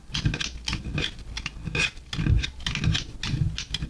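Knife blade chopping and scraping through crumbled candle wax on a glass plate: a quick irregular run of crisp crunches and clicks, several a second, with low knocks among them.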